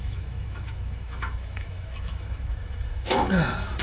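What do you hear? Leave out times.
A log being shifted by hand on the steel bed of a Vallée Big Red portable band sawmill: a few light knocks.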